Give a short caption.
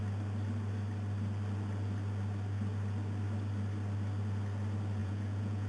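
Maytag Atlantis top-load washing machine agitating a wet load, with a steady low motor hum and the swish of water and clothes in the tub.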